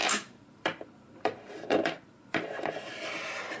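Small plastic toy pieces being handled: a brief rustle, then four light clicks about half a second apart as a toy figure and plastic cookie accessories are knocked against a plastic shelf.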